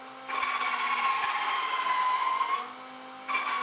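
Cordless drill spinning a mini high-speed-steel circular saw blade as it cuts a white plastic strip, a steady high whine with a hissy cutting edge. It grows louder about half a second in, eases briefly near three seconds, and picks up again.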